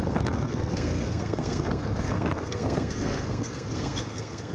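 400 cc ATV running while being ridden, its engine and drivetrain rumbling under heavy wind buffeting on the phone's microphone.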